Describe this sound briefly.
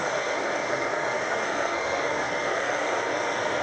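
Homemade foundry furnace running hard, a steady rushing roar of air-fed fire around the crucible.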